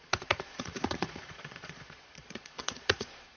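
Typing on a computer keyboard: an irregular run of quick key clicks that starts just after the beginning and stops a little before the end.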